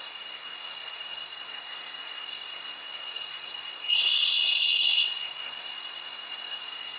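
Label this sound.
flycatcher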